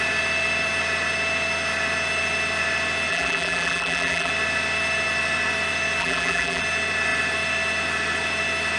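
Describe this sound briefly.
Helicopter engine and rotor noise: a steady whine made of several held pitches over a constant rush, unbroken throughout.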